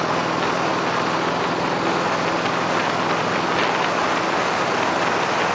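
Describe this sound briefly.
Harley-Davidson V-twin motorcycle engine running steadily at highway speed, under a heavy, even rush of wind noise on the microphone.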